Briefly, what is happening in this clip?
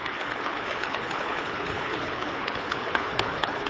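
Crowd applauding. It starts suddenly and carries on steadily, with sharp single claps standing out from the mass.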